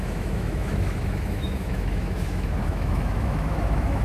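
A passenger bus's diesel engine running on the road, a steady low rumble that grows a little louder near the end.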